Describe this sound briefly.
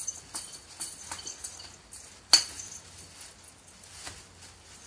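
A cat climbing through an artificial Christmas tree: faint rustling and scattered light clicks of the plastic branches.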